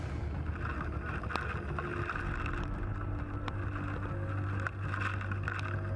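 Steady rush of floodwater and rain, with a low steady hum underneath and a few sharp knocks.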